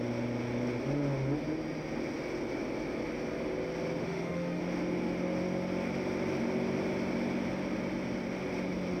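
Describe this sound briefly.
Toyota truck engine running at speed.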